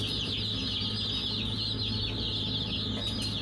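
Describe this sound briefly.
A brood of baby chicks peeping without pause: many short, high, falling cheeps overlapping each other, over a steady low hum.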